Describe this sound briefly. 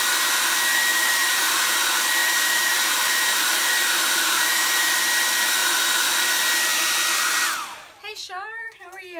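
Handheld hair dryer running steadily with a high whine, heat-setting freshly screen-printed ink on a placemat.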